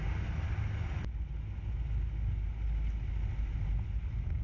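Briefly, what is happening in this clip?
Steady low rumble of road and wind noise at a bumper-mounted action camera on a moving car: tyres on tarmac and wind buffeting the microphone.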